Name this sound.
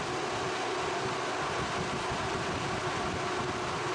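cooling fan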